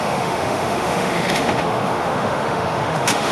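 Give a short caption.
Ford Ranger pickup's engine revving up and down as its wheels spin in mud, the truck stuck and only creeping forward.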